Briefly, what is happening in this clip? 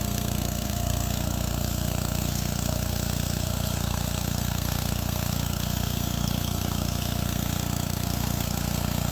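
Gas-engine pressure washer running steadily at about 3000 PSI, its small engine going under load while the jet from a 25-degree nozzle hisses against a motorhome's front panel, stripping off a clear protective film.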